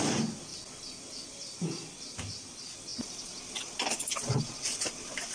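A brief loud rustling whoosh at the start, then a few light clicks and knocks of kitchen things being handled while milk is readied for a pot of tea on a gas stove.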